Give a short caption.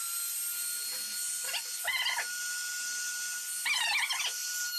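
Trim router running at full speed while cutting grooves in an MDF panel, its whine sagging and wavering in pitch as the bit takes load.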